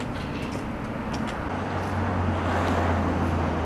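Street traffic noise, with a passing vehicle's low engine rumble growing louder in the second half over a steady hiss of road noise.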